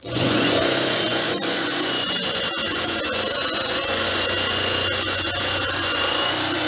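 Handheld electric drill boring a shallow counterbore into pallet wood with a Forstner bit. The motor whines up to speed just after the start, runs steadily while the bit cuts, and winds down near the end.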